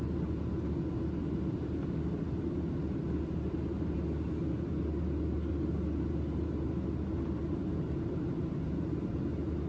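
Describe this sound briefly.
Cabin noise of a Boeing 737-700 in the climb: its CFM56-7B engines and the airflow make a loud, steady, deep rumble, with a faint steady tone above it.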